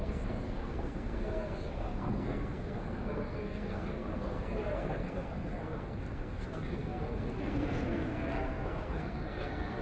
Line U5, from Hauptbahnhof station to Theresienwiese station